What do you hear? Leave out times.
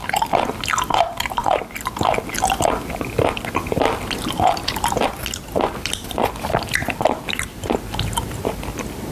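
Close-miked chewing of raw sliced spoon worm (gaebul), many quick wet chews and bites one after another.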